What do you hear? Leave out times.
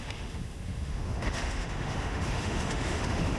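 Mountain bike descending a dry dirt and gravel trail at speed: wind rushing over the microphone, with tyres rolling on the dirt and the bike rattling over bumps in frequent sharp knocks.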